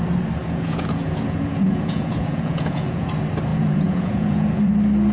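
Husky puppy chewing a barquillo wafer stick, giving scattered small crisp cracks, over a steady low hum.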